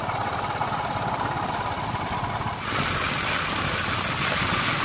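Royal Enfield Bullet's single-cylinder engine running as the motorcycle is ridden along. A louder rushing hiss of wind and road noise joins about three seconds in.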